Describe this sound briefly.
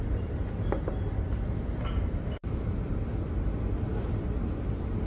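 Restaurant dining-room background noise: a steady low rumble with a few faint clinks of cutlery and tableware.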